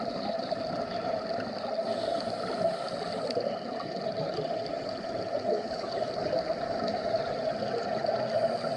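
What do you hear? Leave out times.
Underwater sound through a camera housing: scuba divers' regulators and exhaled bubbles gurgling, with a few sharp clicks.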